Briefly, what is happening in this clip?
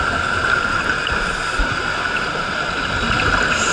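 Underwater sound heard through a camera's waterproof housing: a steady hiss with crackling and small clicks. A scuba diver's regulator breathing and bubbles come through.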